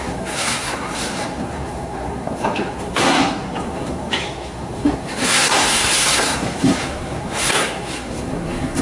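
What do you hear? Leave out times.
Vinyl being handled and fed into a vinyl cutting plotter: a string of separate knocks and rustling bursts.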